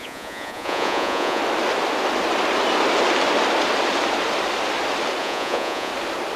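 A steady rushing hiss of water that cuts in abruptly about half a second in and holds an even level.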